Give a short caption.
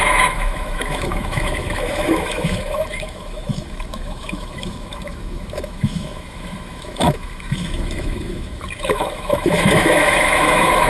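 Underwater sound heard through a GoPro's waterproof housing: a muffled rush of water with frequent soft knocks, and several louder swells of rushing, bubbling water.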